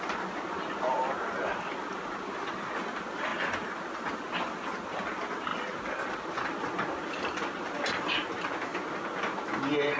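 Scattered clicks and light rattles of hands working at the plastic battery compartment of an instant gas water heater, prying it open to change the cell, over a steady background hiss.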